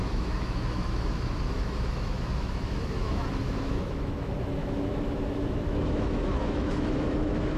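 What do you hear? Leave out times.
Car driving slowly, heard from inside the cabin.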